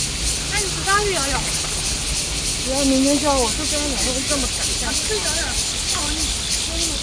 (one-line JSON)
{"title": "Wugu Dist., New Taipei City, Taiwan - In the bike lane", "date": "2012-07-06 18:17:00", "description": "In the bike lane, Cicada sounds, Bicycle\nZoom H4n+ Rode NT4", "latitude": "25.11", "longitude": "121.46", "timezone": "Asia/Taipei"}